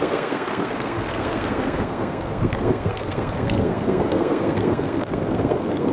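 Heavy rain and strong wind from a tornado's rear-flank downdraft make a steady rushing noise, with scattered sharp ticks of raindrops hitting the camera.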